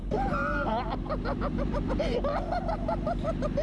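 A person laughing in a quick string of short pitched 'ha' sounds, starting just after the beginning, over the steady low running of motorcycle engines at idle.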